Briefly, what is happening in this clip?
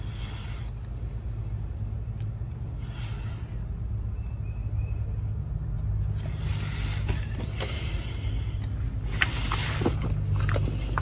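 Tractor engine idling steadily with a low rumble, with scattered light knocks and taps over it.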